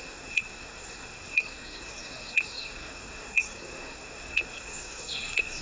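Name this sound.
metronome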